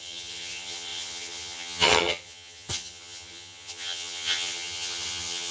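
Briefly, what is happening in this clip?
Leafy greens sizzling in oil in an iron kadai while a spatula stirs them, scraping and knocking against the pan.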